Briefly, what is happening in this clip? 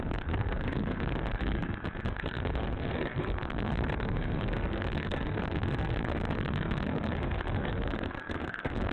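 Loud, steady rush of a motorcycle ride at speed: wind buffeting the microphone over the running engine and road noise.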